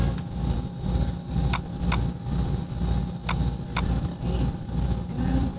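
Computer mouse clicking, mostly in pairs about half a second apart as each line is picked and then the side to offset it to, over a low steady hum.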